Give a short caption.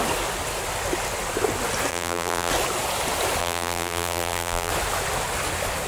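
Floodwater rushing across a road in a strong current: a steady wash of flowing water.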